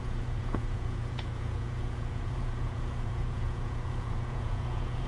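Steady low hum of room noise, with two faint ticks about a half and one seconds in.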